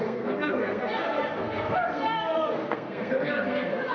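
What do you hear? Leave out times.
Several voices talking and calling out over one another at once, in the reverberant space of a large sports hall.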